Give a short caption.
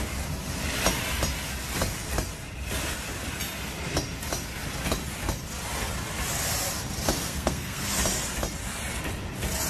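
Loaded freight train hauled by ALCo RSD-16 and EMD G-12 diesel locomotives passing close by with a low diesel rumble.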